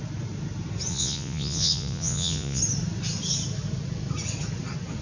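A baby macaque giving about six short, high-pitched squeaks, some sliding in pitch, over a steady low rumble.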